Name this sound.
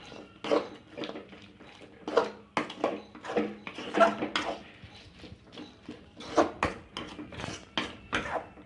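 spoon in pan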